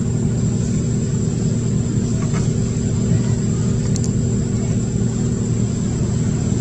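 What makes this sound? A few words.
engine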